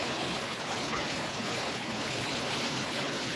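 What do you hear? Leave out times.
Steady rush of strong wind and waves around a sailing catamaran under way in heavy weather.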